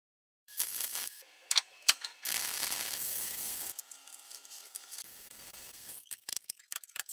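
Metal shop sounds in quick succession: short bursts of hissing abrasive noise from steel being sanded on a belt sander, and a sharp clank about one and a half seconds in. A steady machine hum follows for about a second, then scattered clicks and taps.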